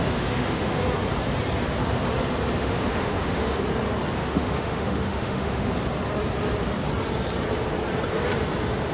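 Honey bees humming steadily around an open hive, with a low wind rumble on the microphone. A single faint click comes about four and a half seconds in.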